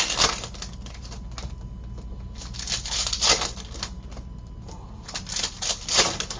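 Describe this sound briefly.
Plastic-foil trading-card pack wrappers crinkling and tearing, with card stacks rustling, as Topps Chrome packs are opened by hand.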